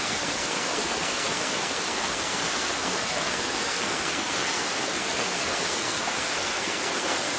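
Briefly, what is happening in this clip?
Steady, even rushing hiss.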